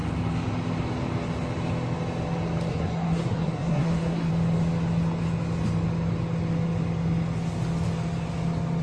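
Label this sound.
engine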